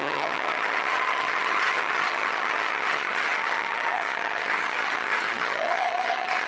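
Audience applauding steadily, with a few long cheering calls over the clapping.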